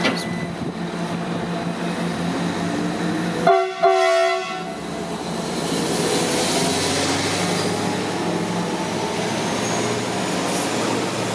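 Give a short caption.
Stadler class 331 diesel railcar's engine running with a steady hum.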